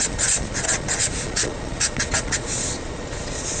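Felt-tip marker writing on graph paper: a quick run of short strokes, then two longer strokes near the end.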